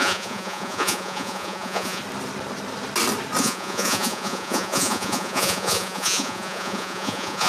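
Stainless-steel pressure cooker being handled: its lid set on and locked into place and the pot lifted, giving a string of short metallic clanks and knocks. The sharpest clank comes near the end as the pot is picked up.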